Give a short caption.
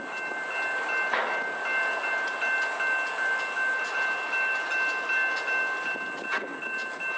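Freight train rolling past, its wheels giving an even pulsing beat, with several steady high-pitched tones held over the rumble of the cars.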